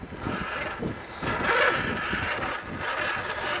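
Electric RC rock crawler, a custom Axial Wraith, crawling over rocks and wooden boards: its motor and geared drivetrain run steadily, with irregular scrapes and knocks from the tyres and chassis on the obstacles.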